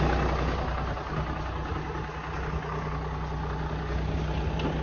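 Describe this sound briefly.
Toyota Land Cruiser HDJ81's 1HD-T turbo-diesel straight-six idling steadily.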